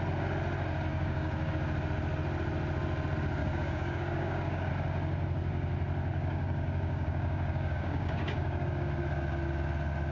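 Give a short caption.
Caterpillar excavator's diesel engine running steadily as it digs, with a steady whine over the engine note.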